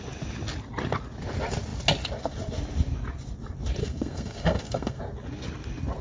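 Two large dogs, a Boerboel and a Serbian Defense Dog, play-wrestling on dry grass and dirt: paws thudding and scuffling, with a few sharp knocks.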